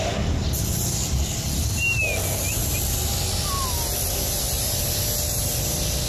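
Outdoor background of a low steady rumble with a few short bird chirps, about one and a half seconds in and again about three and a half seconds in. A few brief scratchy rustles come near the end.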